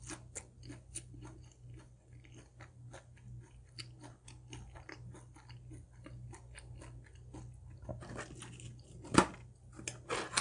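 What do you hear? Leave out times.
Close-miked eating sounds: irregular biting, crunching and chewing of crispy fried food.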